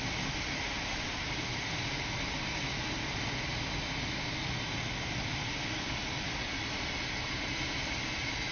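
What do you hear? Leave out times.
Steady rush of airflow over a PW-6U glider's canopy and fuselage in engineless gliding flight, heard from inside the cockpit.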